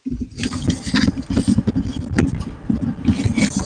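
Irregular crackling and rubbing handling noise on a microphone that is set too loud, as its small gain knob is turned down. The noise runs for about three and a half seconds, mostly low in pitch, with many small clicks.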